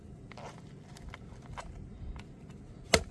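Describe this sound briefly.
Meat cleaver chopping a goat's head on a wooden board, hacking through the skull. Irregular, sharp chops, some loud and some light, with short runs of quick strokes.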